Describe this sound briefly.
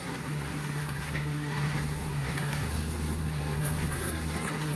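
Mini crawler bulldozer's engine running steadily as it pushes loose dirt and rocks with its blade, the engine note swelling and easing under changing load, with rough scraping of soil against the blade.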